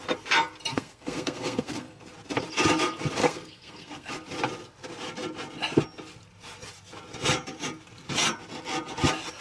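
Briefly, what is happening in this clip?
Irregular scraping and rubbing of an anchor tie-down strap and a gloved hand being worked around a rusty steel I-beam, in many short, uneven strokes.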